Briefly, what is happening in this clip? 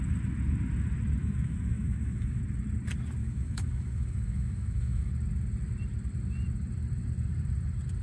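Outdoor ambience that starts abruptly: a steady low rumble, a constant thin high-pitched whine, and a few sharp clicks.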